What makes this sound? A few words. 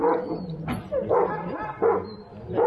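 dog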